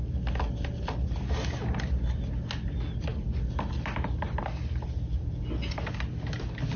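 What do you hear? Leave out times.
A heated flat metal blade scraping at a chainsaw's plastic housing, melting and shaving a little plastic away: a faint string of irregular clicks and scratches over a low hum.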